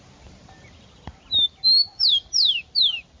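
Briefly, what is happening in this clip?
A bat caught by a snake squealing in distress.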